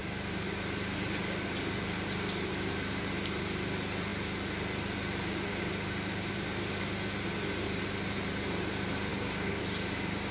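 Steady machine hum with a low drone and a few faint high tones, unchanging in level, with a few faint clicks.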